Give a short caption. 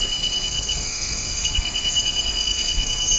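Night insect chorus of crickets.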